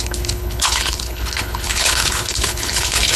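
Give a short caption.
Foil trading-card pack being torn open and crinkled by hand.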